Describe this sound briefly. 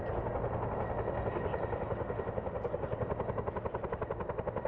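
Bell 212 helicopter with a two-bladed main rotor and a PT6T-3 Twin-Pac turboshaft, flying past with a steady rotor beat and turbine noise.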